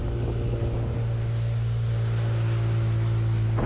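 Small boat's outboard motor running steadily under way, with water and wind noise. The motor is low on fuel and makes what the driver calls a different noise, which he takes for the gasoline about to run out. There is a brief knock near the end.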